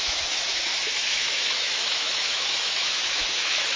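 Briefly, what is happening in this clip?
Shallow rocky stream running and trickling over stones.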